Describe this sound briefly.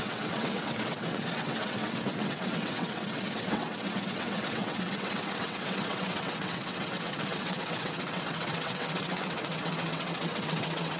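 6-inch scale McLaren steam traction engine running along a road.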